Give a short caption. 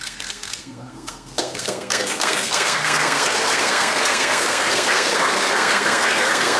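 Audience applause.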